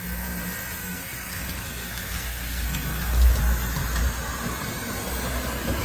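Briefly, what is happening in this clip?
HO-scale Athearn Blue Box GP38 model locomotive running along the track, its motor and drivetrain whirring steadily, growing louder and fainter as it passes close and moves away, with now and then a faint click. A little gear noise comes from its new gears, which have not yet worn in.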